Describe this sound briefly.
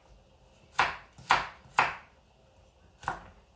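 Kitchen knife chopping vegetable pieces on a wooden cutting board: about seven sharp knocks of the blade on the wood, irregularly spaced, some lighter than others.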